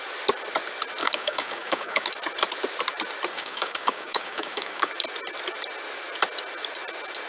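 Typing on a computer keyboard: a fast, uneven run of key clicks that thins out to a few scattered clicks over the last couple of seconds.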